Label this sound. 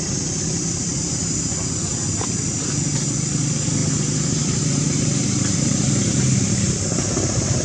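engine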